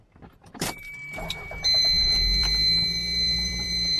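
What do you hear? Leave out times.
Footsteps, keys and handling noise.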